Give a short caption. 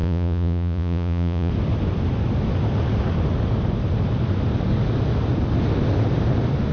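Steady rush of wind buffeting a camera mounted on the front of a Lamborghini Huracán at track speed, with the car's road and tyre noise underneath.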